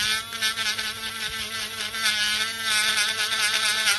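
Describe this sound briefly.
Mini 12 V rotary engraving tool whining at high speed, its pitch wavering and dipping under load as a tungsten carbide burr cuts a deep groove into a block of wood.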